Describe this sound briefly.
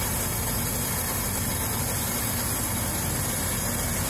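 Bench brake lathe turning a brake rotor, its twin cutting bits shaving the rotor faces with a steady, high hiss over the lathe's running motor; resurfacing the rotor to true up warping.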